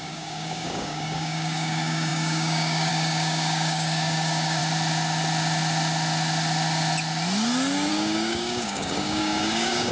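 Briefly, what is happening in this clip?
Sped-up road recording of a vehicle engine.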